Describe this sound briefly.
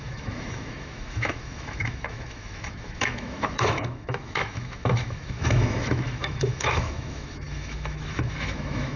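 Scattered clicks, taps and scrapes of a metal pry bar and Allen key working against the plastic handle and housing of a Husqvarna 350 chainsaw.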